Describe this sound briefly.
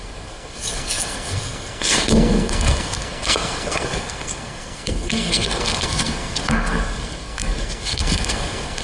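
Small parts being handled on a workbench: scattered sharp clicks and knocks.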